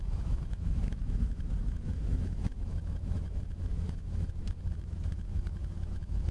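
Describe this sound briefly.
Small skydiving aircraft's engine and propeller, heard from inside the cabin in climb: a loud, steady, deep drone that does not let up.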